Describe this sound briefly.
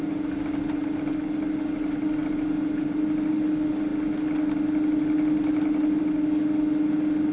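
Boeing 777-200's engines heard inside the cabin.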